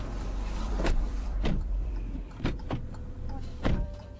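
Car idling, heard inside the cabin, with a few sharp knocks and thumps while the passenger door stands open. A heavier thump about four seconds in is the door being shut, and the outside noise drops after it.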